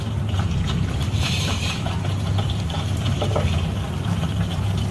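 Thick masala gravy bubbling and spluttering in a kadhai on low heat, with scattered small pops over a steady low hum. The oil has separated and the masala is frying in it, and the spluttering is a sign that it is well fried.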